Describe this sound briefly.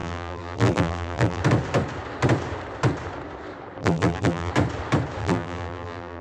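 Daytime fireworks.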